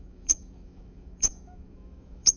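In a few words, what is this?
lovebird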